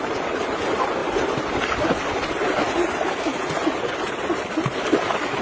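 Shallow rocky stream running: a steady rush of water with small gurgles.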